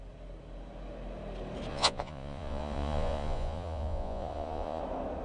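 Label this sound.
vehicle engine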